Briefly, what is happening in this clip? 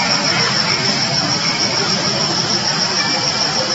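An insect's steady, high-pitched pulsing trill, cricket-like, over faint outdoor hiss.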